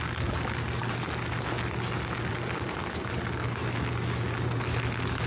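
Rain falling, with many small drops ticking irregularly over a steady low hum.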